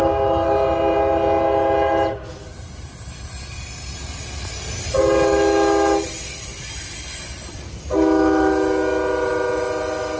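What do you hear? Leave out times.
Norfolk Southern freight locomotive horn sounding the grade-crossing signal (long, long, short, long) as the train approaches a road crossing. Beneath it is the low rumble of the approaching locomotives, growing louder.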